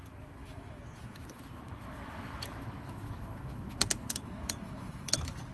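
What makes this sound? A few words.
hand tool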